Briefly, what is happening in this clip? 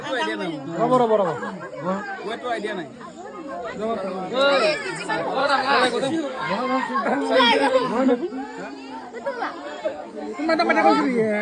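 People talking over one another in a group: chatter throughout.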